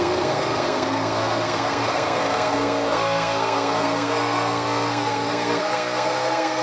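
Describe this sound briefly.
Chevrolet pickup's engine under full throttle during a truck pull.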